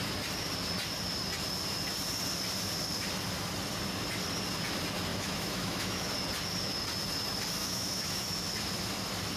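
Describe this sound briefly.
Individual-section (IS) glass bottle-forming machine running, with a steady loud hiss, a persistent high whistle that wavers slightly, a low hum, and frequent clicks and clacks from its section mechanisms.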